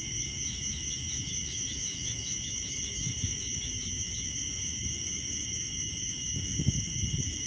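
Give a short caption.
Steady high-pitched chirring of insects.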